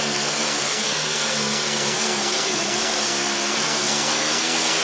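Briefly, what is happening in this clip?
John Deere Pro Stock pulling tractor's turbocharged diesel engine under full throttle through a pull.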